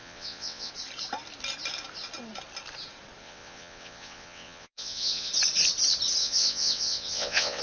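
Birds chirping in rapid repeated high notes, with a few light clicks and knocks of a pot and utensils being handled in the first half. After a sudden brief drop-out about halfway, the chirping is louder and denser.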